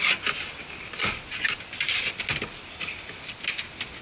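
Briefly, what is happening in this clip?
Flat-blade screwdriver prying the plastic speaker grille off a 2004–2008 Ford F-150 door trim panel.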